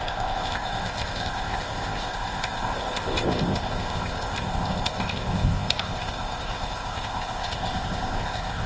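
Underwater ambience picked up by a submerged camera: a steady low hum and hiss with scattered sharp clicks and crackles.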